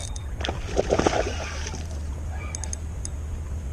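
A short burst of splashing about a second in, typical of a bass hitting a topwater lure as it is hooked, followed by a few quick light clicks near the three-second mark.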